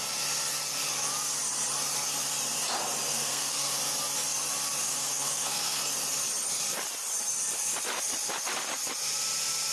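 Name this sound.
angle grinder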